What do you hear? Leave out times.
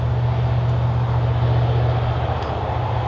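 A steady low hum runs throughout.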